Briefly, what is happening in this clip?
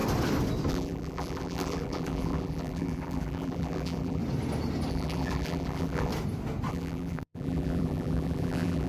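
Heavy truck rolling slowly, a steady low rumble with irregular clanking and rattling throughout.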